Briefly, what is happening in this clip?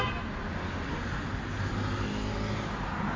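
Street traffic: a low, steady rumble of road vehicles.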